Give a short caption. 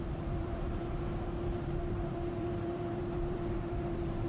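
Heavy farm machinery running steadily.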